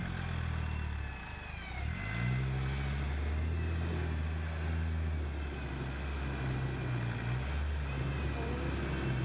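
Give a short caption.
Land Rover Defender engine idling steadily.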